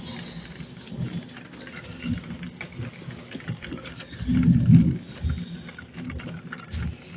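Rain pattering during a storm, with scattered irregular ticks of drops. About four seconds in comes a brief low rumble, the loudest sound.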